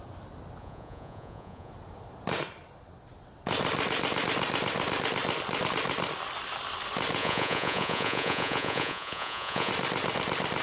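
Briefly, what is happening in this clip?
Chrome-plated Adrenalin Angel LCD electropneumatic paintball marker firing.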